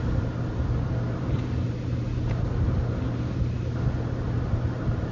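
A steady low hum with a faint hiss over it, unchanging and without distinct events.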